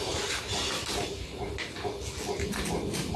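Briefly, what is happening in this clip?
Small children's scissors snipping paper: a run of soft, irregular snips and clicks.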